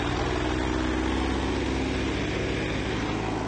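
Massey Ferguson 241 DI tractor's diesel engine working hard under heavy load as it pulls a stuck tractor out on a chain. It runs at steady revs with an even, rapid firing beat, easing slightly near the end.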